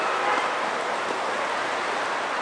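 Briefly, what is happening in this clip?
Steady outdoor background noise in a woodland, even and unchanging, with a few faint, short bird chirps.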